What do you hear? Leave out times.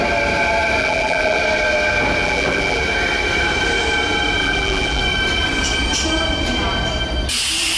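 An electric train running into an underground station platform: the rumble and clatter of wheels on rail, with the motors' whine gliding down in pitch as it brakes.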